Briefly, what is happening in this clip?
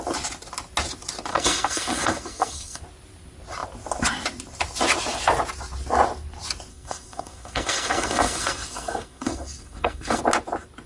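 Hardback book being handled.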